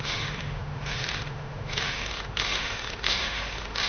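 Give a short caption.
Stripped ceiling-fan motor being turned as a generator.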